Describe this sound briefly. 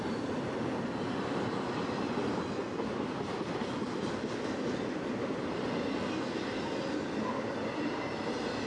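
Autorack cars of a passing CN freight train rolling by close up: steel wheels rumbling and clattering on the rails in a steady, loud din.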